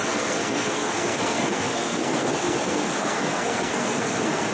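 Steady rushing noise of air and machinery from riding a circling Dumbo the Flying Elephant vehicle, even and unbroken throughout.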